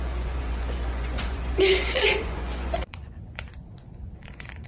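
A Samoyed's low grumbling whine lasting under a second, then two short barks about half a second apart.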